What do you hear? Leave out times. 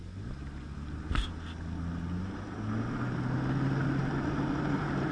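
Personal watercraft engine driving a flyboard.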